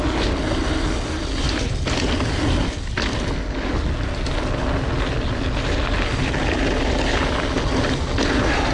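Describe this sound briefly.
Wind rushing over an action camera's microphone, with tyre and trail noise from a mountain bike being ridden along at speed and a few sharp knocks from bumps.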